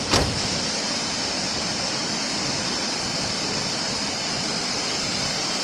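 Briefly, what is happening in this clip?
Storm runoff rushing down a hillside in cascades and over a road: a steady rushing of water.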